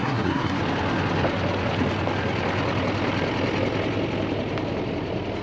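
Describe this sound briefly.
Heavy-duty GMC pickup carrying a slide-in truck camper driving slowly over dirt: a steady engine note with the rumble of tyres on the ground, growing louder as the truck comes up to and passes close by.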